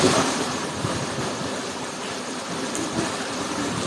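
Water running in a small open irrigation channel: a steady, even rushing noise.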